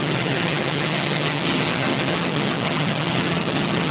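Rain falling steadily: an even hiss with no breaks.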